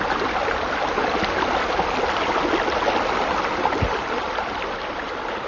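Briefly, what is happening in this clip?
Running water, a steady rushing wash with no tune or beat.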